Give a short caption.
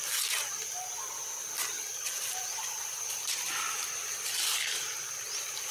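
Steady high-pitched insect chorus in the trees, with a few short crackles scattered through it.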